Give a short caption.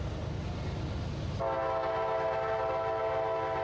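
CSX freight train's lead diesel locomotive approaching with a loud rumble.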